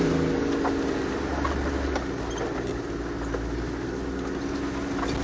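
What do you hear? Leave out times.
Engine of a Toyota four-wheel-drive heard from inside the cabin while driving a rough dirt track.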